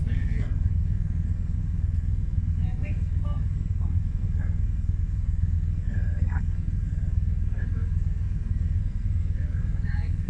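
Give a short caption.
Narrowboat engine idling steadily.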